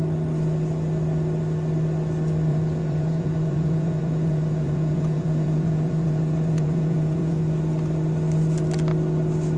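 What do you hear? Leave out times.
Steady drone of a Boeing 737's jet engines running at idle thrust while the airliner taxis, heard from inside the passenger cabin.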